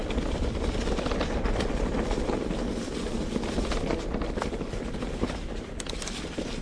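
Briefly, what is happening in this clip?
Mountain bike rolling over a trail: a steady rumble of tyres and wind noise, with frequent small clicks and rattles.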